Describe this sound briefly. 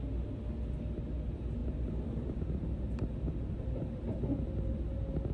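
Onboard sound of an E4 series Max Shinkansen pulling out of a station: a steady rumble of wheels on rail, with a motor whine slowly rising in pitch as the train gathers speed.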